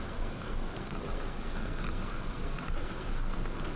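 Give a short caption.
Low wind rumble on the camera microphone with scattered faint ticks and rustles, as the electric motorcycle rolls slowly over grass; no motor note stands out.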